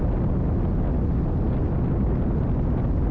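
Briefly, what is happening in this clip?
A NITRA 22 race boat's V8 engine running steadily at speed, heard onboard as a constant deep roar mixed with wind on the microphone.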